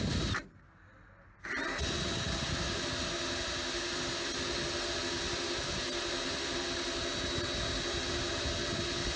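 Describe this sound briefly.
Cordless drill running at length, boring through the thick steel of a truck's cab roof with a dull bit, so the hole goes slowly.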